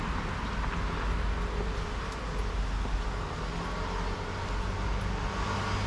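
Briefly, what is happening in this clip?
Road traffic noise: a steady low rumble of vehicle engines and tyres.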